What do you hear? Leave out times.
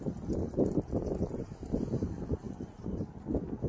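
Wind buffeting the microphone in irregular gusts.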